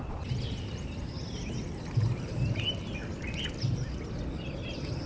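Several birds chirping and singing, many short high calls overlapping, over a faint steady outdoor hiss, with a few soft low thumps.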